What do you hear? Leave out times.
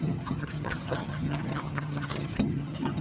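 Dog eating close up, biting and chewing watermelon and raw food with wet smacking and irregular crunchy clicks, over low grunts.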